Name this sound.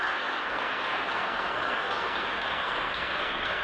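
crowd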